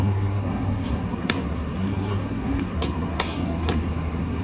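Clinks of tableware, about five short sharp ones spread through, over a steady low room hum.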